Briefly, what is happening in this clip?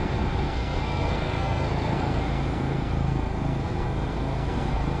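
Motorcycle engine running steadily under way, with heavy wind rush over the microphone.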